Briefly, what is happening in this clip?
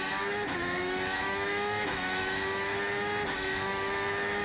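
BMW S1000RR inline-four motorcycle engine in a Fiat 500 hillclimb prototype, running at very high revs. It is first heard from trackside.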